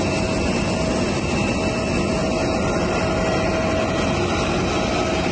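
Jet airliner noise on an airport apron: a loud, steady rumble with a constant whine held throughout.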